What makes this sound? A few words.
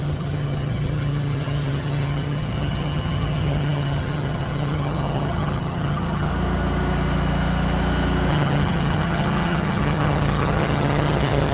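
tractor engine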